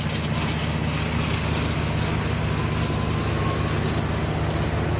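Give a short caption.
A wood chipper running steadily over a constant low engine hum, with a dense crackle of branches being chipped.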